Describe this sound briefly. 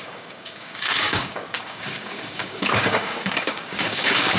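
Rustling and handling noises as clothes and other items are moved about while packing.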